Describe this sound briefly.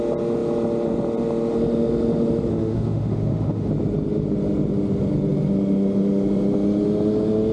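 Yamaha MT-09's inline three-cylinder engine through an Akrapovic exhaust, heard from the rider's seat while riding.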